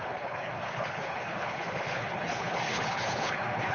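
2TE10U twin-section diesel-electric locomotive approaching with a loaded tank-car train: a steady engine and running rumble slowly growing louder as it nears.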